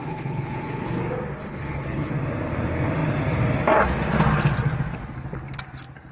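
Maruti Suzuki Omni van's small three-cylinder petrol engine idling with a steady low hum, heard from inside the cabin, with a sharp click about three and a half seconds in and another near the end.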